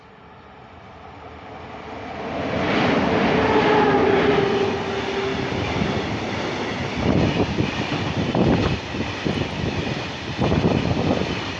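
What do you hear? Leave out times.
Freight train passing at speed close by.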